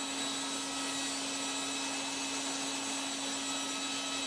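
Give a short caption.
SawStop table saw running steadily, a constant motor hum with an even whir over it.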